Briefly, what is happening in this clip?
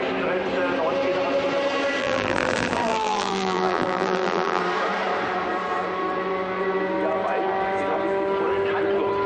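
DTM race cars' V8 engines going by at racing speed, one after another, the pitch falling as each car passes, with steadier engine notes held between the passes.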